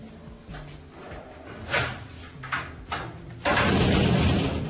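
A couple of sharp knocks, then a louder door bang about three and a half seconds in that trails off over most of a second.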